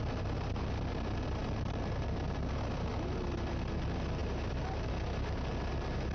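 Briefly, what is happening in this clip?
Helicopter engine and rotor noise heard inside the cabin in flight: a loud, steady drone with a faint high whine running through it.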